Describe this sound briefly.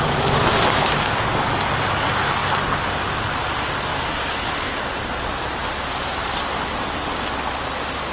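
Road traffic on a busy street: steady tyre and engine noise.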